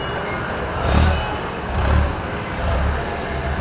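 Forklifts running and moving, a steady machine noise with low rumbling swells about one, two and three seconds in.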